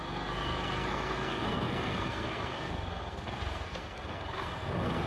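Motorcycle engine running steadily while under way, mixed with wind and road noise.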